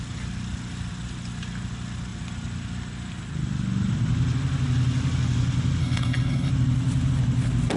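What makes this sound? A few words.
engine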